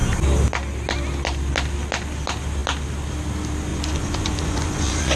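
Seven sharp clacks in an even rhythm, a little under three a second, over a steady low rumble.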